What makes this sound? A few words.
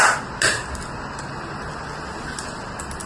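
egg cracking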